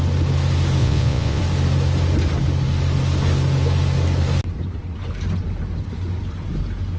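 Boat engine running steadily under way, with the rush of water and wind. About two-thirds of the way through it cuts off suddenly, leaving quieter wind and sea noise.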